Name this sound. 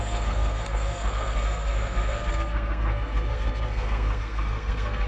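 truck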